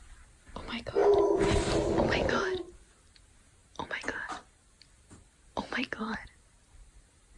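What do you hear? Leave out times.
Hushed whispering.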